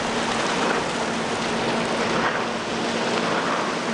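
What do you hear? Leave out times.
Twin outboard motors on a center-console boat running steadily at speed through choppy water, over a constant wash of surf and wind noise.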